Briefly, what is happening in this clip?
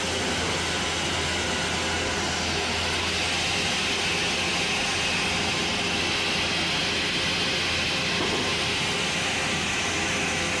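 Large sawmill band saw running steadily and cutting through timber: a continuous hiss of the blade in the wood over a low, steady machine hum.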